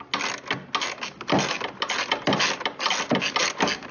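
Ratchet wrench clicking in short, irregular bursts as it tightens the bolts of a snowmobile's recoil starter housing.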